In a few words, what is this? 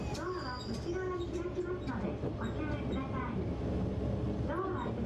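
train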